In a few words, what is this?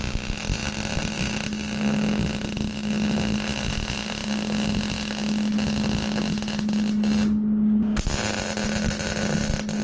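welder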